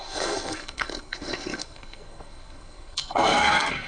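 Close-up eating sounds: slurping watermelon hwachae (watermelon in cider punch) off a spoon and chewing, with small wet clicks. A louder breathy mouth sound comes just after three seconds in.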